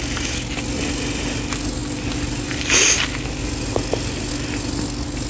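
A steady low hum runs throughout. About two and a half seconds in there is a brief hiss, and about a second later a single sharp click.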